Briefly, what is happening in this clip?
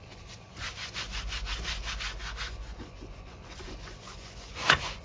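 Paper towel rubbed briskly back and forth over a flat board's surface.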